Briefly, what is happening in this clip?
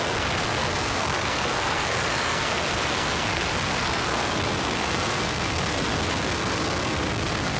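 RS-25 liquid-hydrogen/liquid-oxygen rocket engine firing on a test stand: a loud, steady, even roar of noise with no change in level.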